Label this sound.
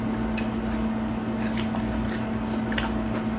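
chewing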